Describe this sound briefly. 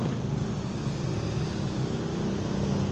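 Street traffic: vehicle engines running and passing.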